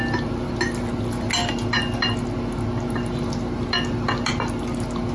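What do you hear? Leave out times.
A frying pan and spatula clinking and scraping against a ceramic serving bowl as a thick stew is scooped out.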